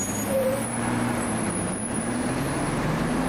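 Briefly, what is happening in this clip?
Busy city street traffic with Routemaster double-decker buses and black cabs driving past, their diesel engines rising and falling in pitch as they pull away and change gear.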